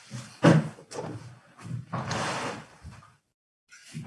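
A sharp knock about half a second in, followed by rustling and shuffling noises, with the sound cutting in and out abruptly.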